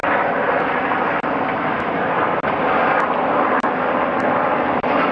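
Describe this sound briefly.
Victorian Railways R class steam locomotive running with its train, a steady loud mix of exhaust and running noise.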